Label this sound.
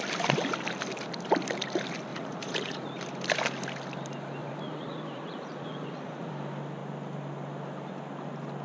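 fish splash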